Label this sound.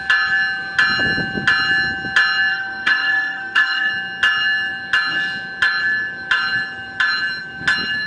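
train bell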